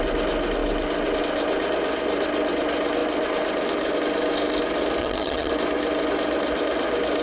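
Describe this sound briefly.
Cine film projector running steadily, a continuous mechanical whirr of the film transport and motor.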